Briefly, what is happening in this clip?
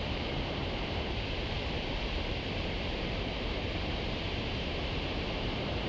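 Loud, steady rush of airflow over a camera mounted on the wing of a Fox aerobatic glider in flight, buffeting the microphone.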